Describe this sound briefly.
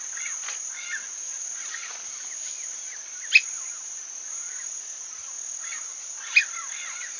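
Outdoor natural soundscape: a steady high insect drone.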